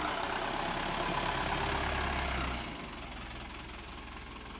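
The diesel engine of an Asa Coast Railway dual-mode vehicle (DMV) minibus driving away in road mode, passing close by. It is loudest for the first three seconds or so, then drops off as the bus moves away.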